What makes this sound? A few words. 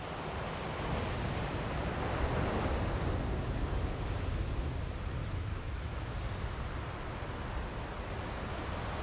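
ocean waves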